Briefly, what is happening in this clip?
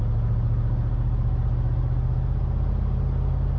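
Engine and exhaust of a 1973 Ford F350 pickup heard from inside the cab while driving, with road noise.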